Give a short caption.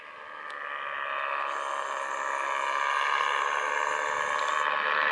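Paramotor engine and propeller droning in flight, growing steadily louder as it comes closer overhead.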